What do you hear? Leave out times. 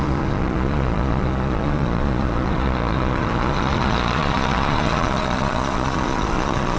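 Heavy diesel farm machinery running steadily.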